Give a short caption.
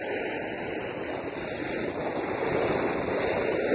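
Wind rushing over a phone's microphone, with a steady hiss of sliding over packed snow.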